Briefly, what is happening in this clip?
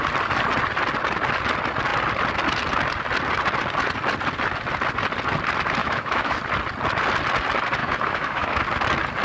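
Steady rushing hiss of wind and road noise from riding a scooter at cruising speed, with no clear engine note and no change in level.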